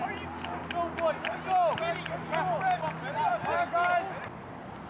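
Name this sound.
shouting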